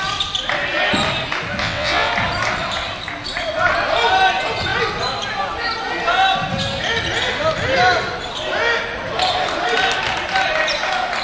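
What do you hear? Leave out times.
Basketball dribbling and bouncing on a hardwood gym floor, among players' and spectators' voices and shouts that carry through the reverberant gymnasium.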